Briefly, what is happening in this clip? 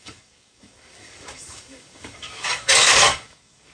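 A child clambering up onto a wooden upper bunk.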